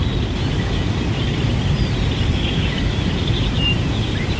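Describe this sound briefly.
Birds chirping and calling off and on, in short high notes, over a steady low rumble of outdoor background noise.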